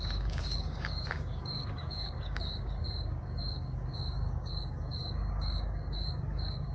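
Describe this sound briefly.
A cricket chirping at night.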